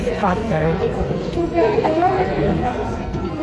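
Indistinct talking and chatter, with no clear words.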